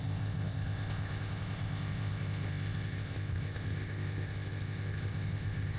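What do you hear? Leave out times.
Yamaha 50 outboard motor running at a steady speed, a constant low drone, with a few light clicks now and then.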